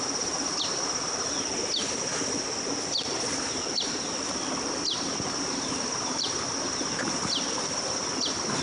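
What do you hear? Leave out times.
Forest insects keeping up a steady high-pitched drone.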